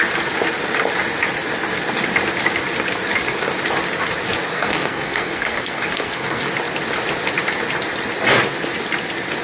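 Chicken pakoras deep-frying in hot oil in a karahi: a faint steady sizzle with small crackling pops. A single sharp knock near the end.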